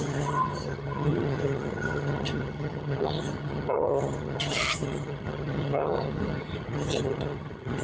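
Indistinct voices in the background, in short scattered bursts, with a few brief sharp noises among them.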